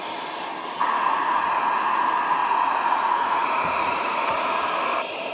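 Handheld hair dryer running, blowing hot air in a steady whooshing hiss with a held whine. It gets louder about a second in and drops back a little near the end.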